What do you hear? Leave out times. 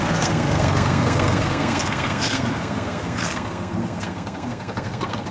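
Steady low engine drone, the running sound of a miniature toy tractor pulling a loaded trolley through mud.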